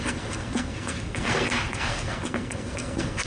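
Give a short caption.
Soft scratching and rustling on a fleece blanket as a young boxer puppy crawls and is stroked by hand, with many small clicks.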